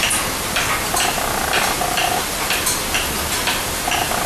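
Vintage regulator wall clock ticking steadily, its pendulum escapement beating about two ticks a second.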